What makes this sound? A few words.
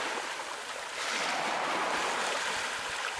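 waves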